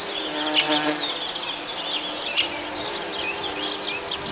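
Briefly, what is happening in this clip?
Bumblebee buzzing with a steady hum as it works the flowers.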